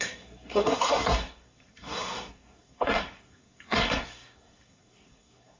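Close-up eating of a plate of instant noodles: two longer slurping stretches and several sharp knocks of tableware, a fork on a ceramic plate and a glass set on the table.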